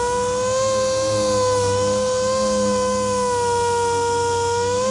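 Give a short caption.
Dynabrade 56826 6-inch air-powered random orbital sander running steadily while sanding body filler: a high whine that wavers slightly in pitch as the pad is pressed and moved, over a steady high hiss.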